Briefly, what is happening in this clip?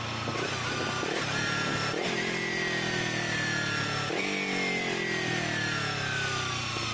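Kawasaki Ninja 300's parallel-twin engine running at a steady cruise, heard close up with wind hiss.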